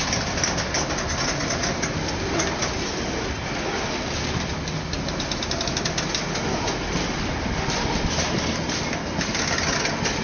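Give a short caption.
Empty intermodal container flat wagons of a freight train running past, their wheels clicking in a quick clickety-clack over the rails.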